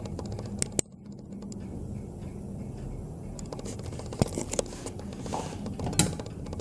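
Pendulum wall clock ticking steadily, with a few sharp knocks and scrapes from a hand handling the clock case, about half a second in and again near the middle and end.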